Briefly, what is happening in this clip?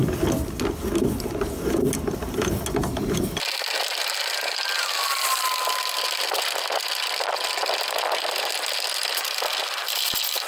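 Socket ratchet wrench clicking in irregular runs as it is worked back and forth on a speed binder's 14 mm drive, slowly winding the chain binder's worm-gear screw in by hand.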